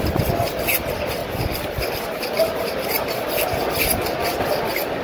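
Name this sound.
knife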